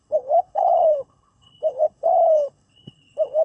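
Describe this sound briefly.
Spotted dove cooing.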